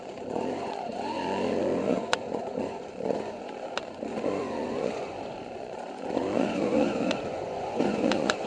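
Dirt bike engine revving up and falling back again and again as the throttle is worked on and off, with a few sharp clicks and knocks from the bike over the rough trail.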